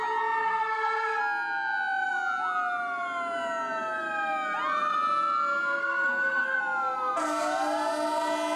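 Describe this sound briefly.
Emergency sirens of a fire engine and a rescue ambulance responding: overlapping wails and fast yelps, with one long, slowly falling siren tone.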